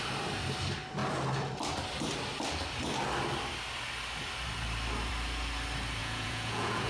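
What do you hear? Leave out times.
Pick-and-place machine running its automatic placement cycle.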